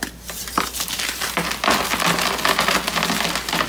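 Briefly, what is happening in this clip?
Blocks of gym chalk being crushed by hand, crunching and crumbling with sharp cracks as pieces break and powder sifts down.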